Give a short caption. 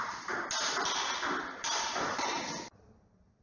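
Table tennis rally.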